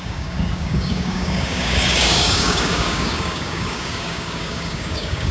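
A passing motor vehicle's engine: a steady low hum with a rushing noise that swells to its loudest about halfway through and then eases off.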